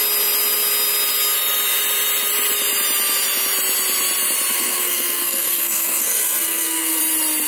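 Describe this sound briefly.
A 12 V DC motor soft-started by a PWM speed controller.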